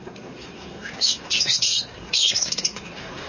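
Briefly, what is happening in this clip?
Flock of African lovebirds chattering at a seed feeder.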